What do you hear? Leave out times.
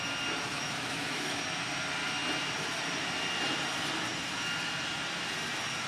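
iRobot Roomba 980 robot vacuum running across a tile floor.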